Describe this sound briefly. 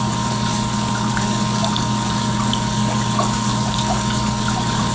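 Aquarium pump running with a steady hum and water trickling.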